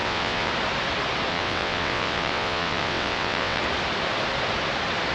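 Steady, even rushing of water, with no change in level.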